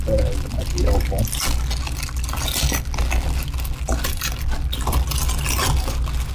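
Clear plastic bag of model-kit parts crinkling as it is handled and pulled open by hand, with scattered crackles and a few louder snaps about one and a half, two and a half and five and a half seconds in, the bag not opening easily.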